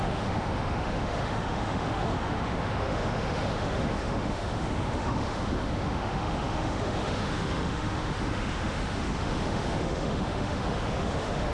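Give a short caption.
Motor scooter riding along, its engine running steadily under a constant rumble of wind on the POV camera's microphone.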